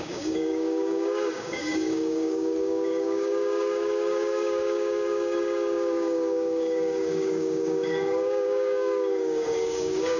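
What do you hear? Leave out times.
Jeddo Coal No. 85 steam locomotive's whistle sounding a chord of several notes in the grade-crossing pattern: two long blasts, a short one and a final long one, each sagging a little in pitch as it ends. A faint hiss of steam runs underneath.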